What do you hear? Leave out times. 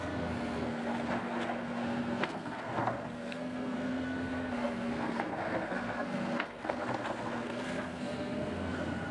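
Sumitomo SH300 excavator's diesel engine and hydraulics working under load.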